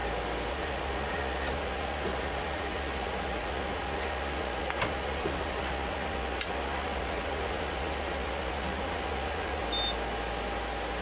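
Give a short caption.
Steady whirring hum of cooling fans and electrical equipment, with a faint constant whine.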